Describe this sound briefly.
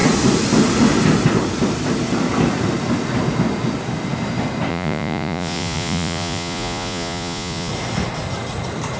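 R68-family subway trains running through the station, a loud steady rumble with a high hiss.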